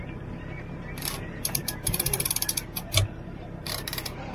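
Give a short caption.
Fishing reel's drag ratcheting in two quick bursts of rapid clicks, with a few single clicks after, as a hooked fish pulls line off the reel.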